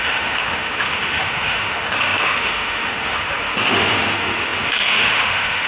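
Ice hockey rink sounds: a steady hiss of skates on the ice, broken by a few sharp clacks of stick, puck or skate, the loudest about four and a half seconds in.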